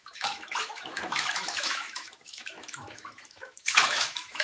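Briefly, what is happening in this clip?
Bath water splashing and sloshing in irregular bursts as a baby floating in an inflatable neck ring kicks in the tub, with several louder splashes among quieter lapping.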